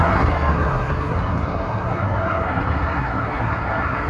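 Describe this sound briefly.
City street traffic at an intersection: cars driving past.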